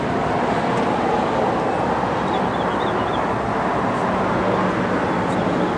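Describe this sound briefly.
Steady outdoor background noise on the microphone.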